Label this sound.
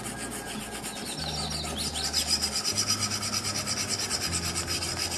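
stylus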